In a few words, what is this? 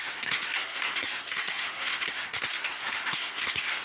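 loom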